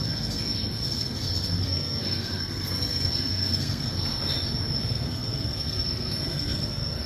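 Insects droning outdoors: one steady high-pitched whine held without a break, over a low rumble of background noise.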